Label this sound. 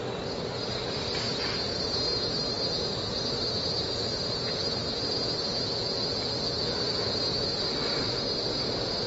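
insect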